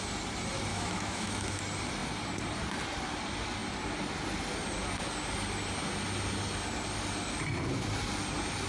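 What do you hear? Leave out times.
Hot melt coating machine for PET boxes running.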